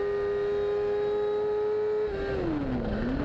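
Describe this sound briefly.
BRC CM05 Evo sports-prototype race car engine at full throttle, heard from the cockpit. It holds high revs with small dips at each gear change.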